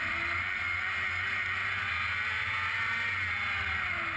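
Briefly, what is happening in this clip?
Sprint car engine heard from onboard while racing on a dirt oval. It runs loud throughout.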